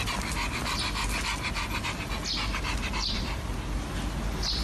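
A pug panting faintly in quick, even breaths, then three short, sharper huffs about two, three and four and a half seconds in.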